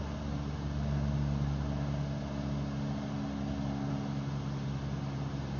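Steady low mechanical hum of a motor or engine running, several constant low tones with a faint higher whine drifting in and out in the middle.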